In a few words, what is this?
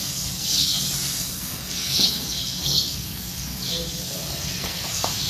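birds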